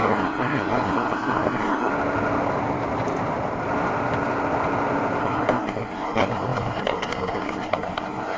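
Car engine and road noise heard from inside the vehicle on a dashcam. There is a steady hum that stops about five and a half seconds in, then a few light clicks and one sharp knock.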